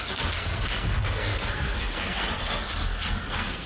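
Upright exercise bike being pedalled: a steady low rumble from the flywheel and drive, with faint irregular ticks from the mechanism.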